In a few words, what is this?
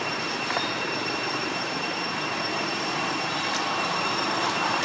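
ambience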